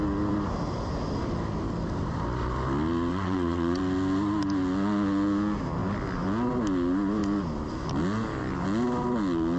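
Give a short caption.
Motocross bike engine revving hard and easing off over and over.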